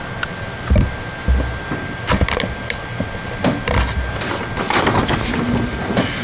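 A handful of scattered clicks and light knocks, the strongest about five seconds in, over a faint steady high-pitched hum.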